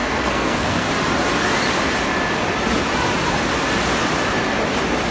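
Wave pool's artificial waves breaking and churning, a steady rush of water.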